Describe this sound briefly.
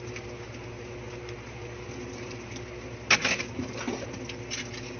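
Dishes clinking and clattering now and then in a stainless steel sink as they are washed by hand, five or six short clatters spread through, over a steady low hum.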